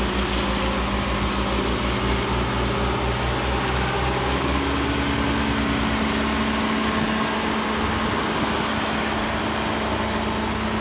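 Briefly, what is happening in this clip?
Diesel engine of an Ajax Argo self-loading concrete mixer running steadily under load.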